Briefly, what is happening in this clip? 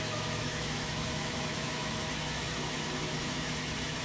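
Large band sawmill running and cutting through a big teak log.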